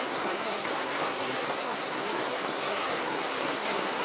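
River rapid: whitewater rushing steadily over rocks.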